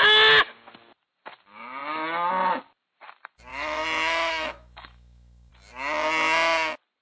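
Cows mooing, four long moos one after another with short pauses between them.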